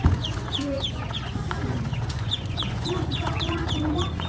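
Ducklings peeping: a busy run of short, high, falling peeps, several a second, with a few lower calls in between.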